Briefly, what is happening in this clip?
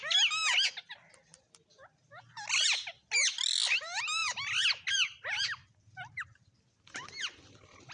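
Rose-ringed (Indian ringneck) parakeets calling.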